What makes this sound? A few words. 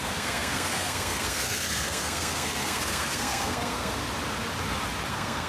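rain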